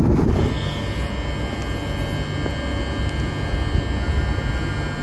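Loud rush of wind or noise on the microphone that dies away after about a second, then a steady electrical hum and buzz with several held whining tones from a stationary Regio 2N double-deck electric train idling at the platform.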